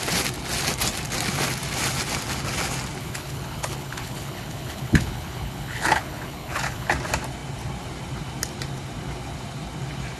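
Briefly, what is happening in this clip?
Plastic wrapping of a ration cutlery kit crinkling and rustling as gloved hands open it and handle the packets inside.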